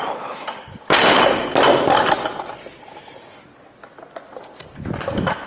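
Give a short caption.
A 70 kg barbell loaded with bumper plates is dropped from overhead onto the lifting platform.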